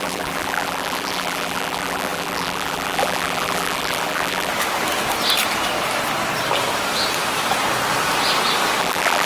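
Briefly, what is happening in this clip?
Steady rushing of floodwater and rain over a flooded street, with short high chirps here and there and a few brief knocks.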